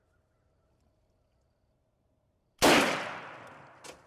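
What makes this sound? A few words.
shotgun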